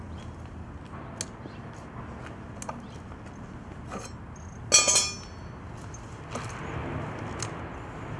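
Light clicks and handling noises from a two-stroke dirt bike being readied for a cold start, with one sharp metallic clink that rings briefly about five seconds in; the engine is not yet running.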